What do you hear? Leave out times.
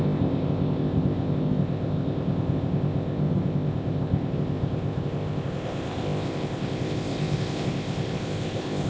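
Automatic car wash heard from inside the car's cabin: water spray pouring steadily over the windshield, roof and windows as a continuous rushing noise, with a low steady hum underneath.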